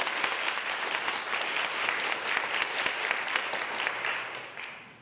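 Church congregation applauding, the clapping dying away near the end.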